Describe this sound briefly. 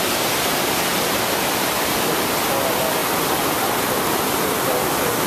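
Rushing water of a rainforest stream and its waterfalls in flood, a steady dense noise that does not change.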